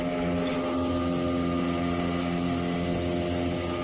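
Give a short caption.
Speedboat outboard motor running at a steady speed, a continuous drone, over the rush of water and wind along the hull.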